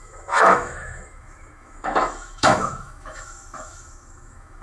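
A few sharp knocks and clatters of kitchen containers and utensils being picked up and set down on the counter, the loudest about half a second in, then two more around two to three seconds and lighter ones near the end.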